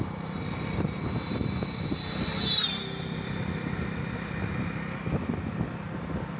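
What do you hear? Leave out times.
Motorcycle engine running while riding, with wind buffeting the microphone in gusts. Short vehicle-horn toots sound a few times along the way.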